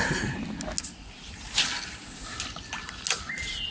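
Spinning rod and reel being handled: a faint click about a second in and a sharper click about three seconds in, over a quiet open-air background.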